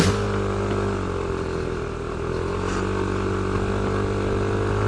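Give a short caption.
Motorcycle engine running at road speed through a series of bends, its pitch rising and falling as the throttle opens and closes, over a steady rush of wind.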